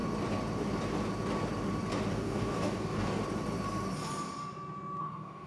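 The auger of a Toro Power Max e26 HA 60-volt electric two-stage snowblower spinning freely with no snow, a steady mechanical whir over a low hum. It winds down and stops about four seconds in.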